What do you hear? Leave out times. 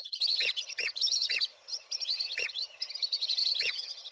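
A flock of whistling ducks (lesser and wandering whistling ducks) calling: dense, overlapping high whistles in repeated bouts, with brief breaks between them.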